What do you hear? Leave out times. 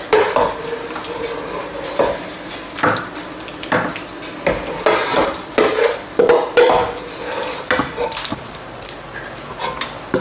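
A spatula scraping and knocking against a wok as curry is scooped out into a ceramic serving dish: irregular clinks and scrapes.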